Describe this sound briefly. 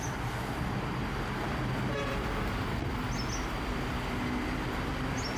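Road traffic passing.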